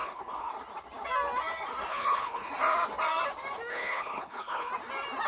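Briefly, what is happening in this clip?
Chickens clucking, many short overlapping calls that go on without a break.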